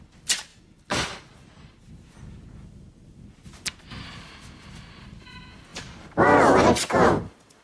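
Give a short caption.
A few sharp clicks.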